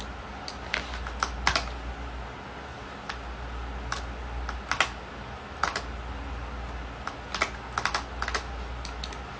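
Irregular clicks of a computer keyboard and mouse being worked, single taps and quick clusters, over a steady low hum.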